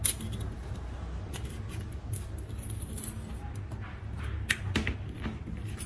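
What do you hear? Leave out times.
Scattered small metallic clicks and taps as a thin copper wire and a coax connector with a hex nut are handled against a shallow aluminium can disc.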